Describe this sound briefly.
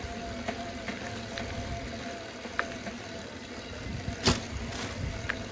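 Bicycle riding along an asphalt road.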